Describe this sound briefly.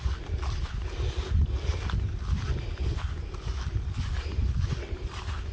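Footsteps swishing through grass and low weeds as a person walks, with wind rumbling on the microphone.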